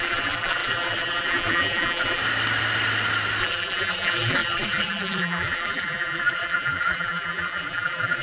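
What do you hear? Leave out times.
Motorcycle engine running under the rider, heard from a bike-mounted camera with wind noise on the microphone.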